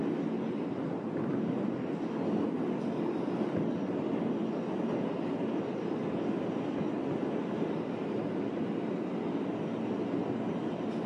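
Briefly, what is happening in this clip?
R160 subway train running between stations, heard from inside the car: steady noise of wheels on rail and running gear.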